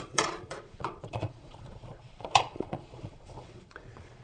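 Handling noises from refitting a washing machine door seal's inner retaining band inside the drum: scattered rustling and small metallic clicks as the band is worked around the rubber seal, with one sharper click about two and a half seconds in.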